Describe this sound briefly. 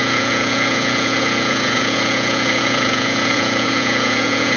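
A vintage Hoover Handivac hand vacuum's electric motor running steadily with a whine, while water pours onto it and is flung off the spinning fan.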